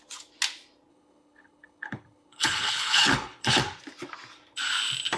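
Cordless drill-driver running in three short bursts as it drives the ground wire's screw into the disposal's grounding lug, after a few small clicks as the tool is picked up.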